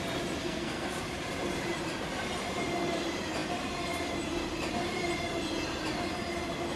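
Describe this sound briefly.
Intermodal container well cars of a freight train rolling past: a steady rumble and clatter of steel wheels on the track, with short squealing tones from the wheels coming and going.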